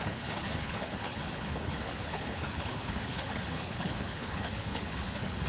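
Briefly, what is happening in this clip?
Freight train's covered hopper cars rolling steadily past close by, wheels clicking over the rail joints with a continuous rumble.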